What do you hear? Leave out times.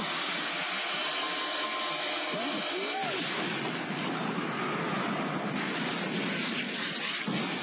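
A loud, steady rushing roar from an anime boxing fight's soundtrack as the two boxers close in and trade punches.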